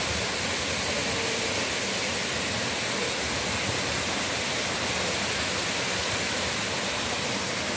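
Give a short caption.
Waterfall cascading down a rock face: a steady, unbroken rush of falling water.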